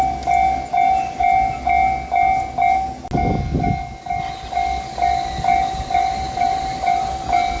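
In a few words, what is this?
crossing bell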